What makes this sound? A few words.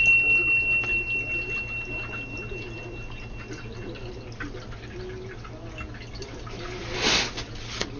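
bell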